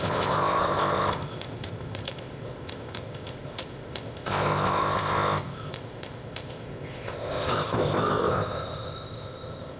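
A man snoring in his sleep: three long, rasping snores about every four seconds, the last one the loudest, with light clicks in between.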